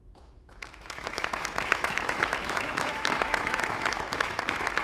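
Audience applauding. It starts about a second in and quickly builds to steady, dense clapping.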